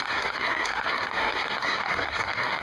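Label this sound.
applause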